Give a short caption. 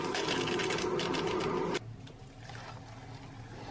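Instant cup ramen being made.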